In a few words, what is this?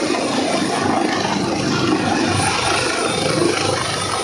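helicopter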